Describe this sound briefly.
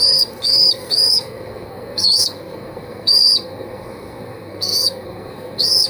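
Baby pigeon (squab) squeaking loudly and repeatedly, short high-pitched peeps in quick runs with brief pauses between. It is begging for food, still hungry after a big feed.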